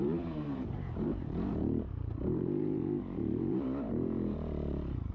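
Dirt bike engine revving under throttle, its pitch climbing and dropping several times as the rider accelerates and shifts, then cutting off abruptly at the end.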